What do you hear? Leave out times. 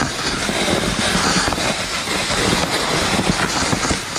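Continuous scraping, rattling rumble of a sled being dragged over packed snow, heard from on the sled itself, with snowshoe footsteps crunching ahead.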